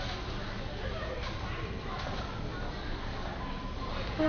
Hsinchu Station - In the station hall
In the station hall, Traffic sound, Station Message Broadcast sound